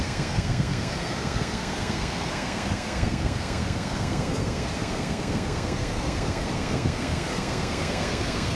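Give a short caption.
Whitewater of a boulder-strewn mountain river rushing steadily, with gusts of wind buffeting the microphone.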